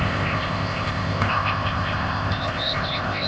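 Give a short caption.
Steady low hum and noise bed from nearby machinery.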